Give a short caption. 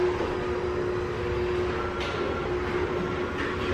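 Corded electric steam mop running as it is pushed across the floor.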